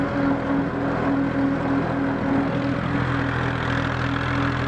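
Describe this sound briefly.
Massey Ferguson 240 tractor's three-cylinder Perkins diesel running steadily while pulling a disc plough through the soil.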